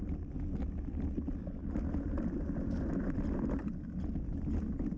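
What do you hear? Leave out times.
Mountain bike descending fast on a rough forest trail: a loud, steady rumble of wind buffeting the camera microphone mixed with the tyres and bike rattling over the ground.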